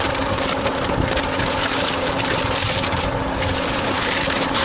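Cloth rag wiping and rubbing Danish oil stain onto a mule deer antler: soft, irregular rubbing and scraping strokes, over a faint steady hum.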